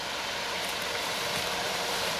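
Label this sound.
vehicle engine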